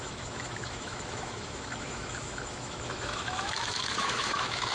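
Ice water poured from a bucket over a man's head, splashing and streaming off him, starting about three and a half seconds in.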